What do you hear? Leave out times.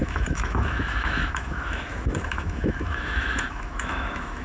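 Irregular small clicks and soft rubbing as fingers unscrew the metal spray tip from the plastic nozzle of a Ryobi 18V handheld electrostatic sprayer.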